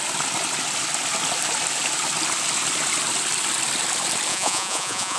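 Shallow woodland creek and small waterfall running steadily over layered rock ledges: an even hiss of flowing water.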